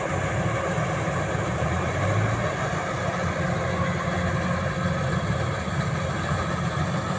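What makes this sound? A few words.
combine harvester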